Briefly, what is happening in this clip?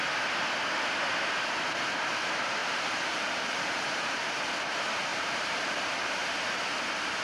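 Simjet 1200 model jet turbine (18 lb thrust) running on a test stand: a steady jet roar with a faint high-pitched whine over it.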